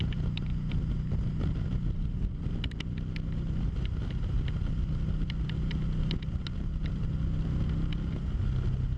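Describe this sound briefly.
A 2013 Harley-Davidson V-Rod Muscle's liquid-cooled V-twin running steadily at cruising speed, heard from the rider's seat with wind rushing over the microphone.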